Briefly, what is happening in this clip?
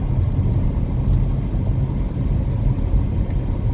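Steady low rumble of tyre and road noise heard inside the cabin of a Mitsubishi Outlander PHEV cruising at highway speed, around 90 km/h, on electric power with the petrol engine off.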